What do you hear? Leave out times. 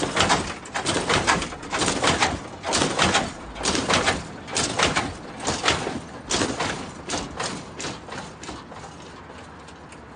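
Lowrider sedan hopping on hydraulic suspension.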